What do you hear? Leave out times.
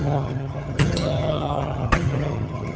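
Basketballs bouncing on a gym floor.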